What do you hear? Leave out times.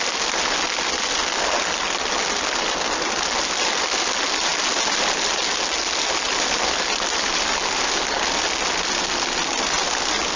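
Heavy rain falling steadily, a continuous even hiss.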